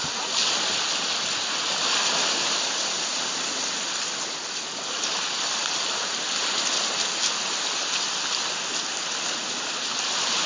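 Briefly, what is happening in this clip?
Small waves breaking and washing up on the beach: a steady hiss of surf.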